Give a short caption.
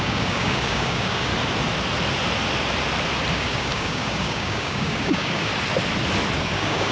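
Ocean surf washing steadily onto the beach, with wind on the microphone.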